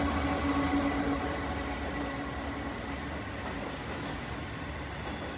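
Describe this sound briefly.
A train passing on the line through the station.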